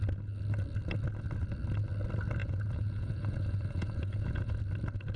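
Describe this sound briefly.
Mountain bike riding fast down a sandy dirt trail: a steady, heavy low rumble of wind buffeting the ride camera's microphone, with tyres rolling over the dirt and frequent clicks and knocks from the bike rattling over bumps.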